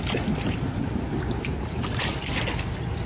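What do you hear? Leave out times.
Water trickling and sloshing, with a few short, sharp splashes or knocks scattered through.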